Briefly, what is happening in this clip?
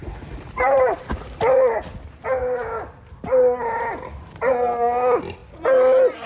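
Hog dogs barking over and over, baying a wild hog.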